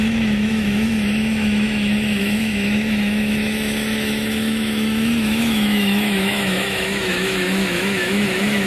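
Diesel Dodge Ram pulling truck's engine held wide open at high revs, hauling the sled under full load. The note is steady with a slight waver, and a high whistle sits above it.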